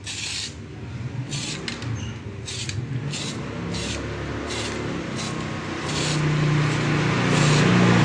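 Aerosol clear-coat spray can hissing in short bursts of about half a second. From about halfway through, a passing motor vehicle's engine hum grows louder and is the loudest sound near the end.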